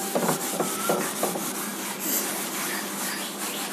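Board duster wiping marker writing off a whiteboard: a few quick separate strokes, then steadier rubbing.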